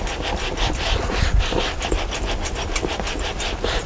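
Damp cloth wiping a fibreglass boat seat in quick back-and-forth strokes, a rhythmic rubbing, with a dull thump about one and a half seconds in.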